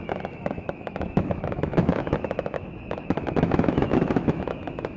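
Aerial fireworks display: a dense, unbroken run of shell bursts and crackling, several reports a second.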